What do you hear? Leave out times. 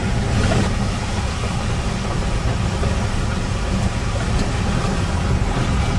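Car driving slowly over a cobbled street, heard from inside the cabin: a steady low rumble of engine and tyres on stone.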